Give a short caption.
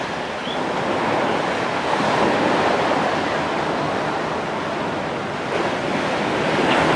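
Sea surf: waves breaking and washing up the shore.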